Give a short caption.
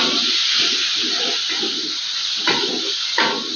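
Oil sizzling in a wok during a stir-fry, a steady hiss.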